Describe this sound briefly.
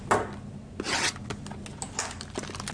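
Trading-card packaging and cards being handled.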